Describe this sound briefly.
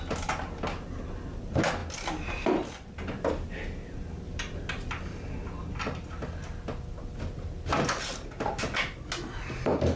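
Irregular clicks, clinks and knocks of hands handling tools and parts of a partly dismantled two-stroke generator.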